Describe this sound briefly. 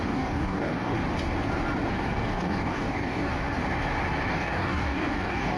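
Takasaki Line train running at speed, heard from inside the carriage: a steady rumble of wheels on the rails and rushing air.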